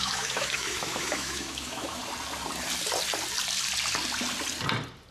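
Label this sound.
water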